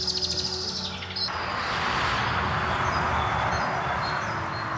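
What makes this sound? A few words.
footsteps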